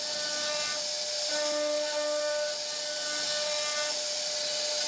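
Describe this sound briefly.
CNC wood router spindle whining steadily as its bit carves a relief pattern into a wooden board, over a hiss of cutting.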